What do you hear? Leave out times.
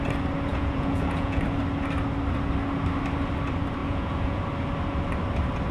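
Keisei 3000 series electric train running at speed, heard from inside the car behind the driver's cab: a steady whine from its Toyo IGBT-VVVF traction motors and TD-drive gearing over the rumble of wheels on rail.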